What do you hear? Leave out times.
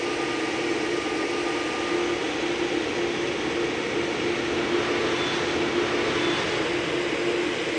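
Jet airliner engines running.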